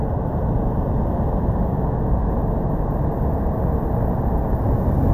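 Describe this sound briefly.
Steady road and engine rumble of a car driving on city streets.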